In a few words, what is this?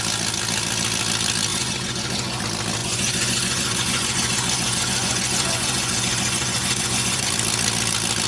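car engine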